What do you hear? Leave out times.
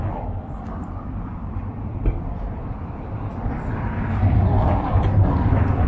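City street ambience.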